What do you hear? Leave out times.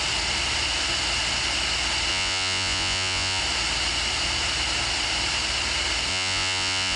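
Aircraft carrying the camera in steady flight: engine and propeller noise mixed with rushing air, unchanging throughout, with a steady high whine on top.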